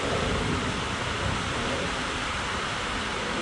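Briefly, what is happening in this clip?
Steady rushing of running stream water, with low wind rumble buffeting the microphone.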